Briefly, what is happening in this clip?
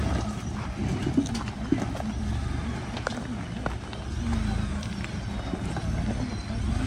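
Pickup truck crawling slowly over a rocky dirt trail: a steady low engine and tyre rumble, with scattered sharp clicks of stones under the tyres.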